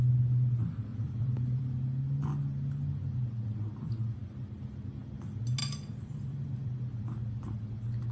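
Wooden chopsticks clicking and tapping against a ceramic plate now and then, one sharper click about five and a half seconds in, over a steady low hum.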